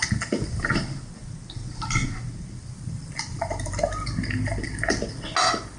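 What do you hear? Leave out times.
Metal fork and knife clicking and scraping on a ceramic dinner plate.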